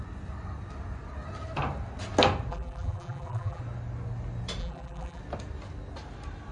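A few sharp clicks and knocks from handling meat and metal skewers, the loudest about two and a half seconds in, over a steady low rumble. The sound cuts off abruptly near the end.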